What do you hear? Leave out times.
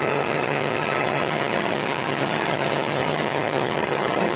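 Utility service truck's engine running steadily at close range, a constant rumble with a faint steady hum.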